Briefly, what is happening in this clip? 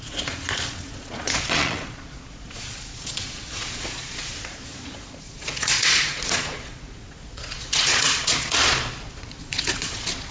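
Paper sheet crinkling and tearing in irregular bursts as cats push their heads and paws through a hole torn in it.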